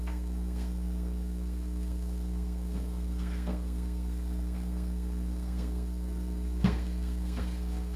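Steady low electrical mains hum, with a few faint scattered bumps and one sharper knock about three-quarters of the way through.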